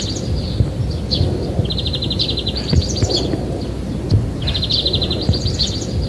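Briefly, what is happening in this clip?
A small bird singing faintly.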